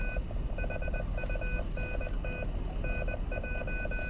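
A hidden fox-hunt transmitter's tone sequence received on 146.550 MHz and played through a 2-metre ham radio's speaker: a pair of high tones beeping on and off in short and long beeps, over a rapid buzzing pulse in a lower pitch. The fox box is answering after being keyed, so its signal is being received.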